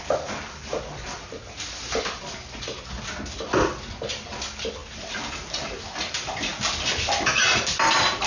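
Dishes and utensils clinking in a kitchen sink as things are handled, with small scattered clicks and one sharp knock about three and a half seconds in. A louder rustle comes near the end.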